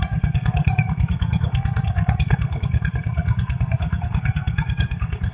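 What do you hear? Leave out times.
Small engine running steadily nearby, with a rapid, even low thudding that does not change.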